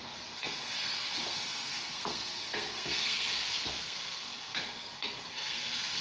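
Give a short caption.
Wooden spatula stirring chicken pieces in a metal wok, with repeated knocks and scrapes against the pan over the sizzle of frying.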